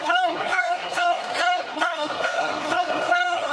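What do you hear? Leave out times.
A horn sounding a steady pitched note in rapid short blasts.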